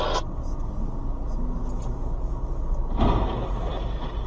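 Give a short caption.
Car driving, its engine and tyre noise a steady low rumble heard from inside the cabin.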